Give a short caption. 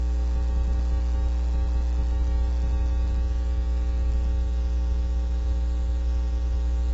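Steady electrical mains hum with faint hiss, unchanging throughout: a low drone with a ladder of higher overtones.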